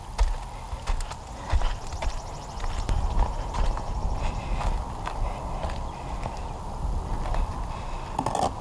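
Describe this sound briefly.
Handling noises: scattered knocks and clicks as large glass jars are lifted, set down and carried out through a window.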